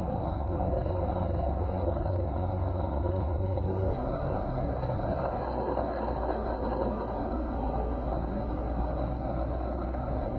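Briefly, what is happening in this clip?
A BMW R1200GS Adventure motorcycle's boxer-twin engine running while riding, with heavy wind rush.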